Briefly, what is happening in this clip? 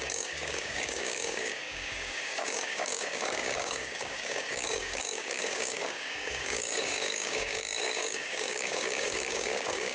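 Anex electric hand mixer beating cookie dough of butter, brown sugar and eggs in a glass bowl, its motor running steadily with intermittent rattling and clicking of the beaters.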